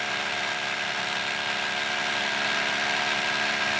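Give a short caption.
DeWalt D25144K SDS-plus rotary hammer drilling into a concrete block with a 13 mm bit.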